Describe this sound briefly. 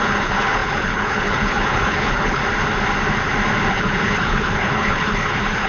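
Kawasaki Z1000SX's inline-four engine running at a steady cruise.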